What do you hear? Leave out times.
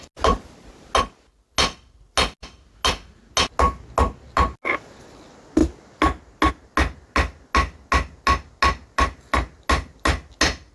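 Hammer blows on red-hot steel on an anvil, forging a knife blade: a steady run of sharp strikes with a short ring.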